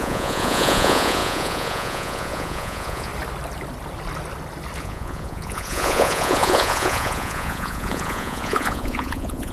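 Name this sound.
water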